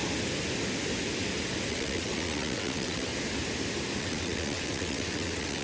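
Steady rushing of a fast-flowing river over shallow riffles, an even noise with no distinct events.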